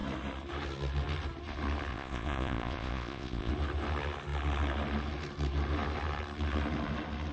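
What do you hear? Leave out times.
SAB Goblin 700 electric RC helicopter flying aerobatics: the main rotor blades whooshing and the electric motor whining, the sound rising and falling in level as the helicopter swoops and flips.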